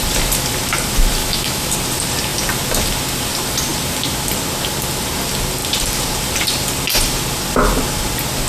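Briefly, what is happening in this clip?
Food sizzling and crackling on an electric griddle, with scattered clicks and taps of wooden chopsticks on the griddle plate as pieces are moved.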